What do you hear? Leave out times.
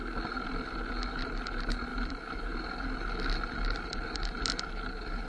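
Mountain bike riding down a rough dirt forest trail, heard from a camera mounted on the bike or rider: a steady whine runs throughout.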